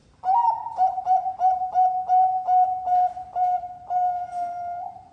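Zebra dove (perkutut) cooing: a run of about a dozen short, clipped coos, some three a second, ending in one long held note of about a second.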